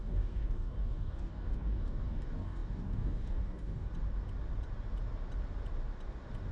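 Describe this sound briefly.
Car driving on city streets: steady engine and tyre rumble.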